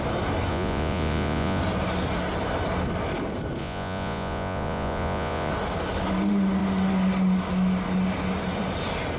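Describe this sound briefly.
Union Pacific 4014 Big Boy steam locomotive standing under steam: a steady rush of venting steam with a low rumble, and a low hum that swells and fades several times.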